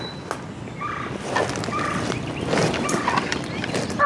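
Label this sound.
turkey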